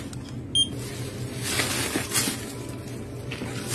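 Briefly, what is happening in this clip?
A checkout barcode scanner gives three short beeps as items are scanned. Between them, snack packaging and a plastic carrier bag rustle and crinkle as the goods are handled and bagged.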